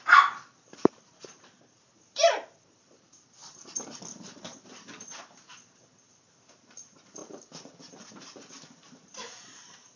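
A dog barks twice, short and loud, about half a second in and again about two and a half seconds in, with a sharp click just after the first bark. Softer, scattered scuffling follows.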